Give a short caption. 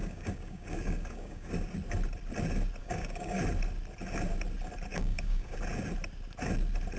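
Muffled water sloshing and slapping against a Sunfish sailboat's hull under sail, with a steady low rumble and irregular knocks, picked up by a camera mounted on the boat.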